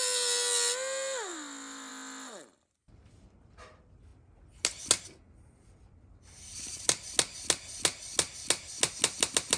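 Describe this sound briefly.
Small electric grinder whining as it grinds down the mushroomed head of a pin in a motorcycle timing chain, so the pin can be punched out.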